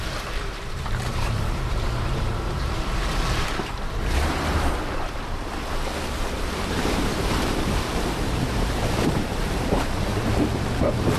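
Wind buffeting an unshielded camera microphone, over the steady low rumble of a vehicle engine.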